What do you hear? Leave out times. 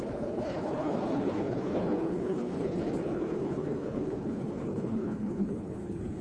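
Two-car electric tram passing at speed: wheels on the rails and traction motors rumble, louder as it approaches and fading as it goes away. A motor hum falls in pitch as it goes by.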